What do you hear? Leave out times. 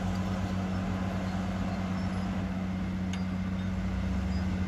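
Heavy earthmoving machine's diesel engine running steadily, a low drone that swells slightly now and then.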